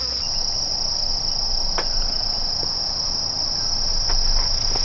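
Insects calling in a continuous chorus, one steady high-pitched drone. A single faint click comes about two seconds in.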